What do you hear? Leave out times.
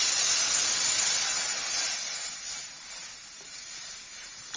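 Water poured into a hot karahi of taro frying in oil and spices: a sudden loud hiss and sizzle of steam.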